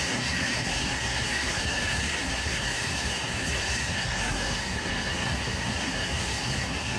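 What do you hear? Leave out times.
Electric target carrier running steadily as it brings a paper target back along its overhead track, a constant motor whine with no shots.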